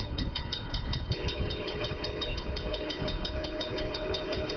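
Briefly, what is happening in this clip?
Railroad crossing bells ringing steadily while a locomotive's multi-note chime sounds the grade-crossing signal: long, long, short, long.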